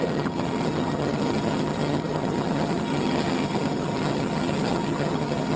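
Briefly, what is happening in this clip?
Electric RC plane's 2200KV Turnigy brushless motor and propeller, heard from the camera on the plane itself.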